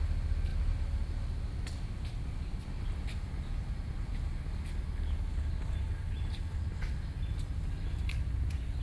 鹽埕區新化里, Kaoshiung City - Walk
Birds singing, Morning pier, Sound distant fishing, People walking in the morning
Kaohsiung City, Taiwan